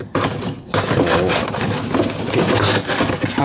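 A blade cutting and tearing through a cardboard package: irregular scraping and ripping with sharp clicks, broken by a short pause just before half a second in.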